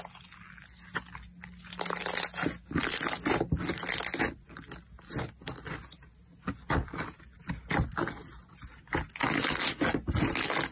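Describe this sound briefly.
Hands stretching, folding and pressing a glossy red slime with embedded bits, giving sticky crackling and popping in bursts with short pauses between them.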